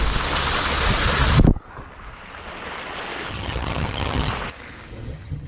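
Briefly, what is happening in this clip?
Water splashing and spilling over cupped hands from a small rocky cascade.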